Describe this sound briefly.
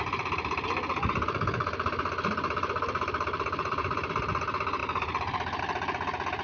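Swaraj 735 XT tractor's diesel engine running under load, trying to haul a loaded sand trolley with its rear wheel bogged in sand.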